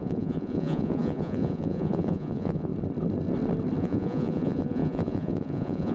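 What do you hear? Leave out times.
Alleweder velomobile rolling along a paved path. Its aluminium shell carries a steady rumble of tyre and drivetrain noise, with frequent small irregular clicks and rattles.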